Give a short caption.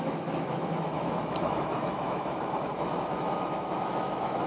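Class 156 Sprinter diesel multiple unit under way, heard from inside the carriage: a steady underfloor Cummins diesel drone over wheel and rail noise.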